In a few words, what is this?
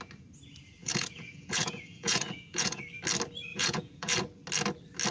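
ratchet wrench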